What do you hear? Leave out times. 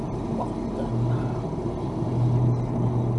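Car driving at moderate speed, heard from inside the cabin: a steady low engine and road rumble.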